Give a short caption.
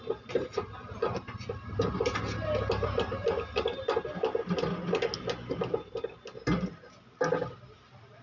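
Screwdriver working the mounting screws of a microwave oven magnetron, with irregular metallic clicks, scrapes and rattles in several bursts separated by short pauses.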